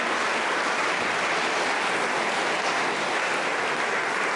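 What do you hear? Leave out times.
Audience applauding.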